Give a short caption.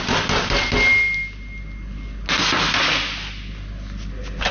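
Hammer-and-dolly work on a heat-shrunk spot in a 1929 Ford Model A door's steel panel: a few single blows.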